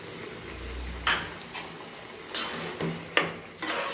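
A spoon stirring thick prawn curry in a nonstick wok, with a couple of scraping strokes along the pan and two sharp clinks of the spoon on the pan, about a second in and again past the middle.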